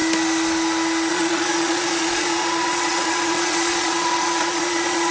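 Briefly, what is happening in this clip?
PYE BV6 vacuum cleaner switched on.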